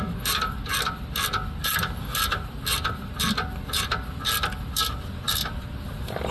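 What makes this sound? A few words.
ratchet wrench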